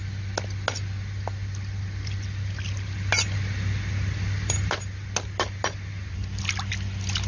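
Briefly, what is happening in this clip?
Cleaver chopping chicken feet on a round wooden chopping block.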